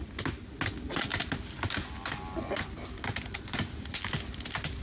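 A quick, uneven run of sharp woody knocks and cracks, about four a second, from someone working among the branches of a tree.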